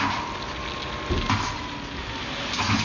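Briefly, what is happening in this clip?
A dump truck tipping a load of gravel, its engine running while the stones clatter and knock as they slide out.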